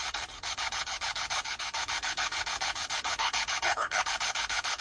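Ghost-hunting spirit box sweeping through radio stations: rapid chopping static at about ten pulses a second, with a brief voice-like fragment about four seconds in, read on screen as "Never know".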